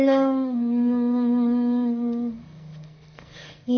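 A woman's voice singing a Tamil hymn unaccompanied, holding one long note that steps down slightly in pitch. It breaks off about two and a half seconds in for a short pause and breath, and the next phrase starts just at the end.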